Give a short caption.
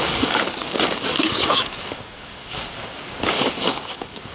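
Hands rummaging through a canvas tool roll lying on dry grass and leaves: irregular rustling and crackling of dry vegetation and canvas, with a few sharp clicks as wooden-handled chisels are picked up and handled.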